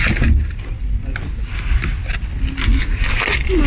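Clear plastic product boxes rustling and scraping as they are handled on a shop shelf, with short crackles in the first second and again near the end, under faint voices.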